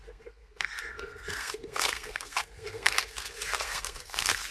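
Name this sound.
straw rustling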